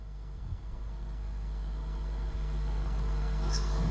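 Low electrical hum with no voices, growing steadily louder.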